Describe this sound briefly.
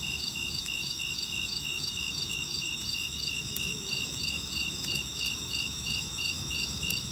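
A chorus of crickets trilling steadily in fast, even pulses at several high pitches, over the faint low crackle of a wood campfire.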